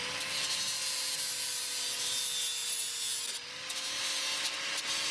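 Angle grinder starting up with a rising whine and then running steady, grinding back the edge of a perspex windscreen panel that was cut too long for the frame's end cap. The sound dips briefly about three and a half seconds in and then carries on.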